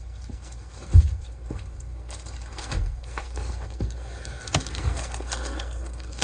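Rustling and crinkling of baseball cards and their pack wrappers being handled, with scattered small clicks. Two sharp knocks, likely against the table, stand out: one about a second in and the loudest near the end.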